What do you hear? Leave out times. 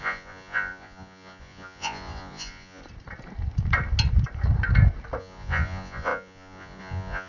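Scattered sharp clicks and clinks of mountaineering gear, crampons and metal hardware on a fixed rope, on a steep snow slope.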